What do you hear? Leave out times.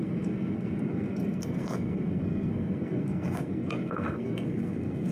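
Close-miked chewing, with soft wet mouth clicks scattered through.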